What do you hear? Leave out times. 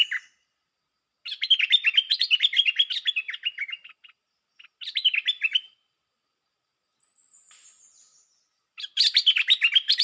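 Stripe-throated bulbul singing.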